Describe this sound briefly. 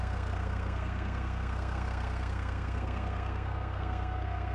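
Deutz 55F tractor's diesel engine running steadily while pulling a row cultivator between okra rows.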